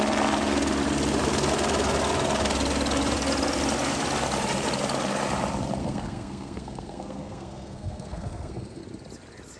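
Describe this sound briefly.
Helicopter flying close by.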